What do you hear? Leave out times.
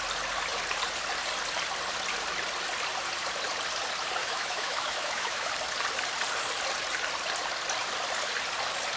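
Small, shallow river flowing over rocks: a steady rush of water that is mostly high and hissing, with little low rumble.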